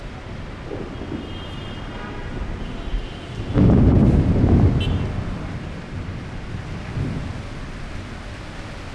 Soundscapes > Urban
Traffic and loud thunderclap in Manila. I made this recording from the side of the Mall of Asia, located in Manila, Philippines. One can hear traffic in a wide wet street, and a loud thunderclap on the left at #0:05. Recorded in August 2025 with a Zoom H5studio (built-in XY microphones). Fade in/out applied in Audacity.